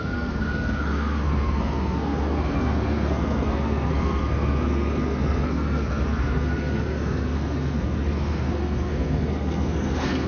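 Heavy rain and traffic wading through a flooded street, a steady wash of water noise over a low rumble, while a siren in the distance wails slowly up, down and up again. A brief louder splash comes near the end.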